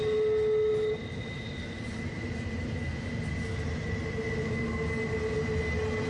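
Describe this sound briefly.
Double-stack intermodal freight train rolling past: a steady rumble of wheels and cars with a thin, high squeal from the wheels on the rail.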